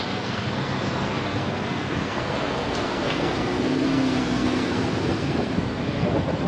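A car driving slowly along a town street: steady engine and road noise, with a low drone that briefly swells about three and a half seconds in.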